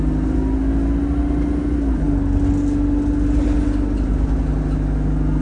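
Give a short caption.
Single-deck bus's engine heard from inside the passenger cabin: a low idle rumble.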